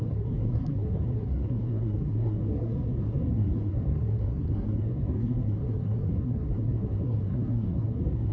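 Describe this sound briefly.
Steady cabin rumble of an Airbus A320neo climbing out: engine and airflow noise heard from inside the passenger cabin.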